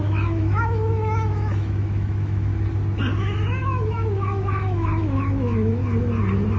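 A cat yowling in a long, drawn-out call that wavers up and down in pitch and sinks lower in the second half, over a steady low hum.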